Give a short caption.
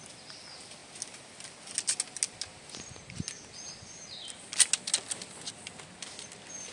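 Small dogs' paws and claws tapping and scuffing on bamboo slats in irregular bursts, with birds chirping faintly now and then.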